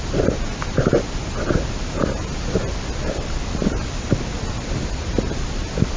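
Boot footsteps crunching on snow-covered ice, about two a second, growing fainter as the walker moves away. Under them runs a steady low rumble of wind on the microphone.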